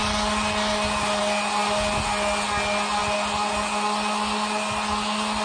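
Electric random orbital sander with an 80-grit disc running at steady speed while sanding a bare elm table top, a constant hum with the rasp of the abrasive on the wood.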